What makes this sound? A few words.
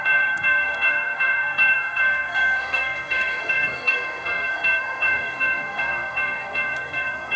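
crossing bell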